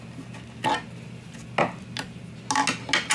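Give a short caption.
Hand screwdriver tightening a screw and washer down into a wooden dresser leg: irregular small clicks and scrapes of the tool turning in the screw head.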